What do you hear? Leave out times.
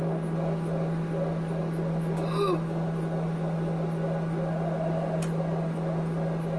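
A steady low hum, as from a fan or appliance running, under faint room noise.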